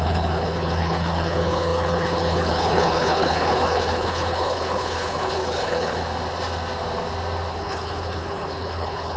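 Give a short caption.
Diesel engines of a Cat 305.5E2 mini excavator and a Cat 289D compact track loader running as they dig and scoop dirt.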